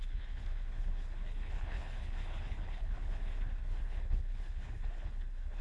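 Wind buffeting an action camera's microphone on a boat at sea: a steady low rumble with a hiss of wind and water over it.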